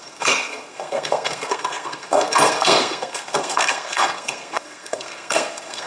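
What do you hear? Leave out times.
Electrical wires being pulled through half-inch EMT steel conduit with a fish tape: irregular scraping and rattling of wire and tape against the metal pipe, with a few ringing metallic clinks.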